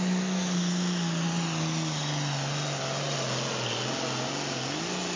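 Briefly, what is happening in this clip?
Super Pro Farm class pulling tractor's diesel engine under full load.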